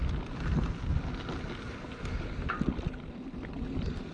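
Wind rumbling on the microphone, with a few faint scattered ticks.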